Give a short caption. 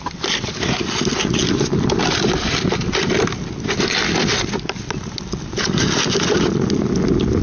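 Wood fire burning in the feed opening of a firebrick rocket stove: crackling over a low rushing sound.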